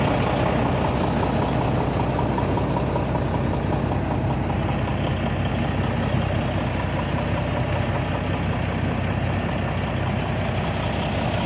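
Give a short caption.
1998 Ford semi tractor's diesel engine idling steadily.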